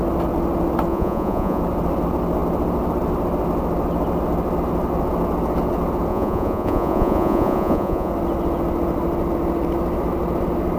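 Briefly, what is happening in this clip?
SP42 diesel locomotive's engine running steadily as it moves slowly with its coach, a loud even drone with a low hum.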